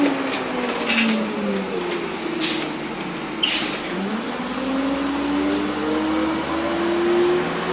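1999 Nova LFS transit bus drivetrain heard from inside the bus: its whine drops in pitch as the bus slows, then climbs steadily as it picks up speed again. A steady rush of roof-mounted air-conditioning fans runs underneath, with a few short rattles and clunks from the bus interior.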